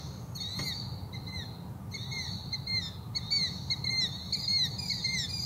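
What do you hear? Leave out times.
Unidentified night birds calling.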